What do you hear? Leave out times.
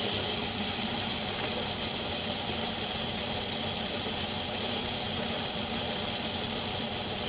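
Myford ML7 lathe running steadily while a carbide-insert boring bar cuts inside the bore of a steel barrel weight, with a steady high whine over the machine hum.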